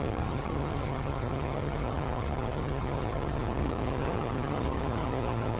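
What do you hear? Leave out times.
Heavy crane truck's diesel engine running at a standstill, its note shifting a few times.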